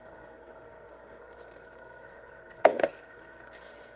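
An Old Bay seasoning tin set down on a hard table, a single sharp double clack about three seconds in, over a faint steady appliance hum.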